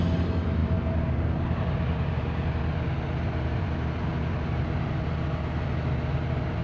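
Steady, loud rumbling noise of a jet airliner and the airport apron around it, without a break.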